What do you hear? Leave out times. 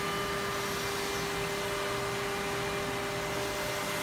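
Woodmaster WM-D200CNC-FR CNC double-end oval tenoning machine running as its cutters shape tenons on clamped wood. It makes a steady whine over an even rushing noise.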